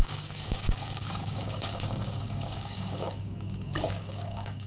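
Water poured into a hot steel kadai of oil-fried tempering spices and vegetables: a loud sizzling hiss that dies away over about three seconds, with a few sharp pops in the first two seconds, as the stream keeps running in. This is the water being added to the tempering for rava upma.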